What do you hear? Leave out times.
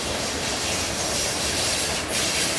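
Freight cars of a passing CSX train rolling by on a curve.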